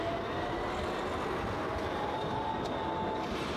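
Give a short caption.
A green articulated city tram passing close by, its wheels rumbling steadily on the street rails with a faint whine that slowly shifts in pitch.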